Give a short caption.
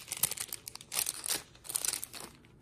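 Clear plastic cellophane treat bags crinkling as they are handled, in irregular bursts of crackle.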